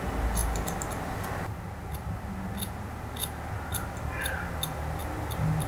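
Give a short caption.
Barber's hair-cutting scissors snipping hair held against a comb: many short, crisp snips in irregular runs, over a low rumble.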